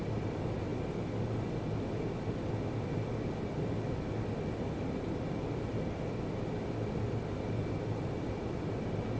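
Steady low rumble and hiss of background noise, with a faint high whine.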